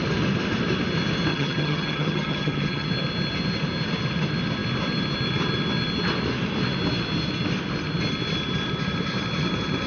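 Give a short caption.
Freight train of tank cars rolling past a level crossing: a steady, loud rumble and clatter of wagon wheels on the rails, with several thin, high ringing tones held steady over it.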